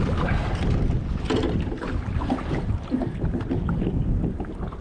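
Wind buffeting the microphone on a small boat, with water lapping against the hull and a few sharp knocks, the loudest about one and a half seconds in.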